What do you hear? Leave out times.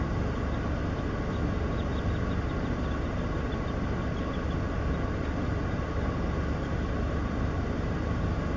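Steady outdoor background rumble.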